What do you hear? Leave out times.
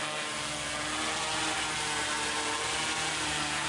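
Tarot FY650 quadcopter's four Tarot 4114 320kv brushless motors spinning 16x5 carbon propellers: a steady many-toned drone hum that gradually gets louder.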